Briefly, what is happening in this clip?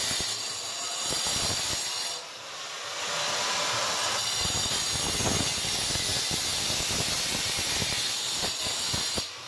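Corded handheld angle grinder cutting into a concrete floor slab: a loud, steady, hissing grind.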